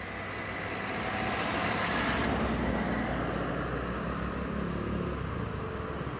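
A motor vehicle passing: a rumble that swells to its loudest about two and a half seconds in and then slowly fades.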